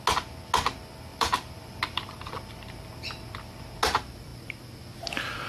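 Computer keyboard keys being pressed: several separate clicks at irregular intervals, the last sharp one about four seconds in.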